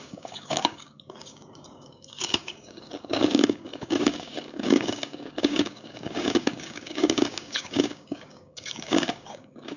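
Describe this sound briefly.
Close-miked chewing and crunching of a frozen, translucent yellow jelly treat.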